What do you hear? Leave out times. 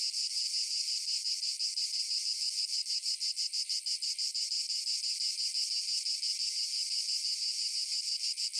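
Cicadas calling: a steady, high-pitched, rapidly pulsing buzz that keeps on without a break.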